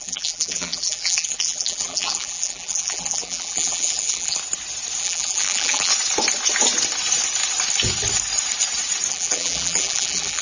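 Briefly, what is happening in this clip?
Sliced onions frying in hot oil in a metal kadai.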